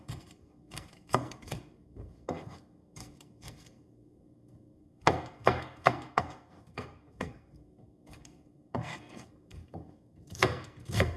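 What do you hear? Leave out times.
Kitchen knife chopping red onion on a cutting board.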